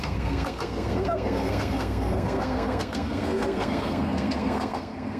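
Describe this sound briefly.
Siemens Desiro VT642 diesel multiple unit sounding its horn.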